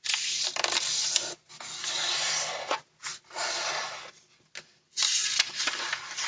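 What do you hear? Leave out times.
Square of origami paper handled by hands: it rustles and slides in several bursts with short pauses as the fold is pressed and creased.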